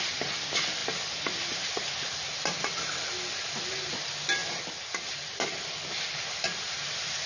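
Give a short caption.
A pan of onion-and-spice masala sizzling as it fries, stirred constantly with a spatula to keep it from burning on the bottom. A steady sizzle with scattered sharp clicks of the spatula against the pan.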